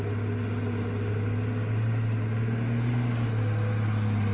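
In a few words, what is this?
truck engine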